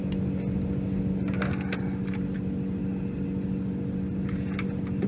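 A steady hum holding several fixed pitches, with a few short light clicks and knocks about one and a half seconds in and again near the end. A faint, high, evenly pulsing chirp runs above it.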